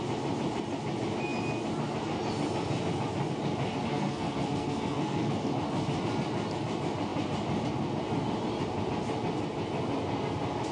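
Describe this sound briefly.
Cabin noise of an MTR Metro-Cammell electric train running at speed: a steady rumble of wheels on the rails, with faint clicks.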